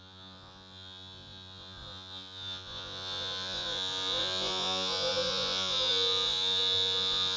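SJRC X300-1C quadcopter's motors and propellers whirring with a steady high whine, growing louder as it flies in close. Its pitch wavers about halfway through as the throttle changes.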